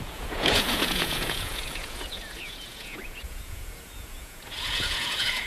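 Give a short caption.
A spinning rod cast.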